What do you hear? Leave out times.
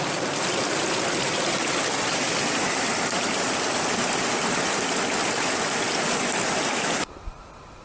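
Fast river water rushing over rocks, a steady even rush.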